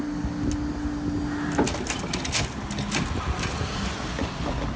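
Level crossing barriers rising: a steady hum from the barrier mechanism that stops about two seconds in as the booms reach upright, followed by a series of sharp clicks and clunks as they settle, over a low rumble.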